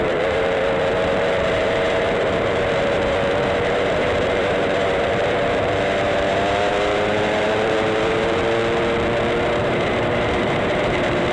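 Small two-stroke Go-Ped scooter engine running at speed, its whine sliding slowly up and down in pitch, under heavy rushing noise from riding into the wind.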